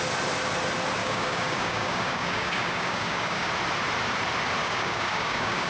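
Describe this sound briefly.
MTR M-Train standing at an underground platform, with a steady hiss from its air-conditioning and the station ventilation. The train doors and platform screen doors slide shut.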